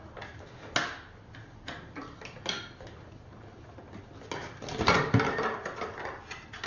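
Hard plastic clicks and clacks from an Aquatop CF300 canister filter as its side latch clips are flipped open and the head is worked loose from the canister. The clicks come singly at first, then a busier clatter about four to five seconds in as the head comes up.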